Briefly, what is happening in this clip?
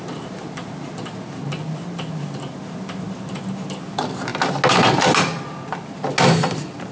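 A series of sharp plastic-and-metal clicks and clacks from a pressure-mounted pet gate as the latch handle on its swing door is worked and the door is opened.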